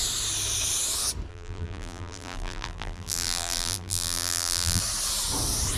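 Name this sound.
spray paint can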